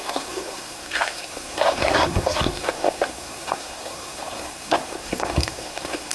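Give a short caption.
A small hooked fish splashing at the surface of a pond as it is pulled out of the water.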